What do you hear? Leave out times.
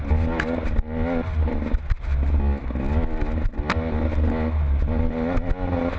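Off-road racing engines revving, their pitch rising and falling many times over a steady low rumble, with occasional scraping and clattering.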